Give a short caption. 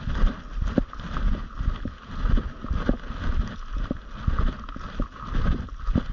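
Footsteps crunching on a gravel road, with wind and handling noise rumbling on the microphone.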